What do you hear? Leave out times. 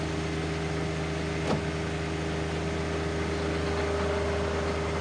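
A compact tractor's engine running steadily at PTO speed, driving a Woodland Mills WC46 wood chipper with nothing being fed in, a steady low drone with a few light clicks.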